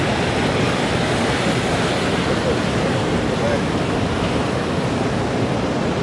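Steady wash of noise from a rainy city street: rain and tyres hissing on wet pavement, with no single event standing out.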